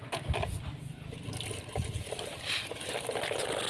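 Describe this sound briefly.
Plastic toy dump truck pushed by hand over gritty dirt, its wheels crunching and scraping along.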